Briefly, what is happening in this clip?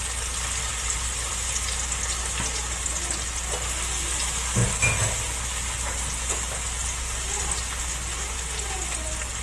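Tofu cubes frying in shallow olive oil in a nonstick wok: a steady sizzle with scattered small crackles and pops. There are a few light knocks.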